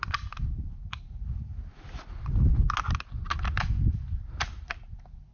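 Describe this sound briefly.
Footsteps crunching on a dry, leaf-strewn forest track, with irregular sharp clicks and a low rumble on the microphone from the moving camera.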